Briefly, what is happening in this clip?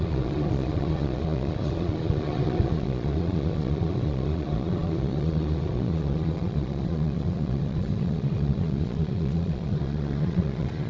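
Steady deep rushing noise of a tunnel car wash's drying section, with cloth strips and rotating chamois working over the car, heard from inside the car.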